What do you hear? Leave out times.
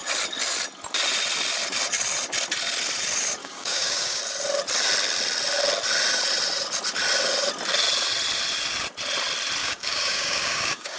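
Turning gouge cutting into a large blank spinning on a big wood lathe: a continuous rasping hiss of shavings peeling off the wood, broken by frequent brief gaps as the tool's bite changes, over the lathe's running motor.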